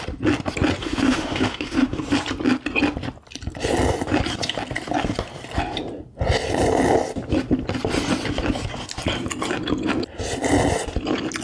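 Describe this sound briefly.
Close-miked eating of spicy instant ramen noodles: continuous chewing and slurping, with several louder slurps spread through.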